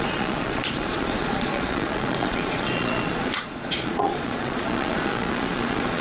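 A handful of sharp clicks and knocks from a hard-shell glasses case being handled and opened and plastic spectacle frames taken out, the loudest around the middle, over a steady hiss.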